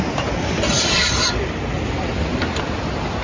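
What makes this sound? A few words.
scraping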